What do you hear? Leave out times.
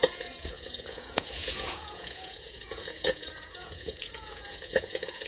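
Metal ladle stirring chicken pieces in an iron wok, clinking and scraping against the pan several times.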